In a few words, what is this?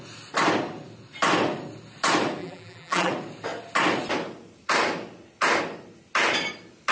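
hammer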